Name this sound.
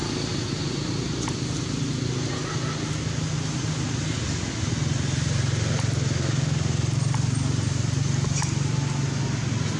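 engine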